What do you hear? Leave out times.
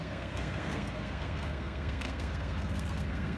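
Steady low mechanical drone with an even hiss, from machinery running during a compressor wash of a PT6A-60A turboprop engine, with a few faint clicks over it.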